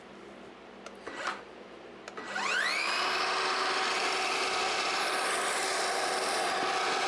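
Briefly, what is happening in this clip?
A few light knocks.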